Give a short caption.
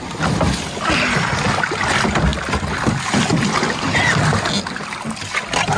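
Canoe being paddled down a shallow, rocky stream: running water around the hull, with paddle strokes, splashes and repeated knocks.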